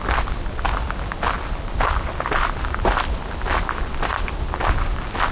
The sound of footsteps on summer dry coarse sand on a forest path.